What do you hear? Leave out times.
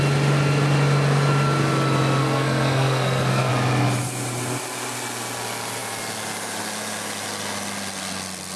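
Antique tractor engine running steadily under load as it pulls a weight truck.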